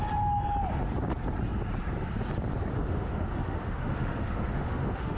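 Wind buffeting a GoPro's microphone on a bicycle racing at speed: a steady, heavy rush. A single held high tone ends about half a second in.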